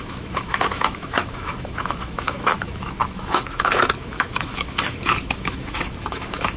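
Small paperboard box being handled and opened by hand: scattered sharp clicks and taps of fingernails and card, with brief rustling of the flaps.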